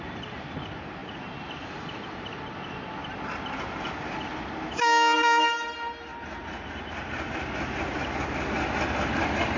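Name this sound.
diesel locomotive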